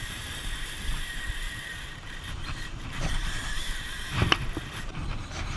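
Wind buffeting the microphone over sea surf washing against rocks, with rustling from handling and movement and a sharp knock about four and a half seconds in.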